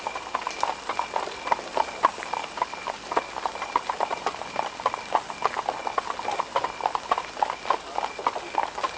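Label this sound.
horse hooves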